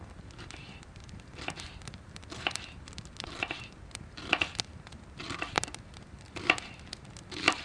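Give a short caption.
Campfire crackling.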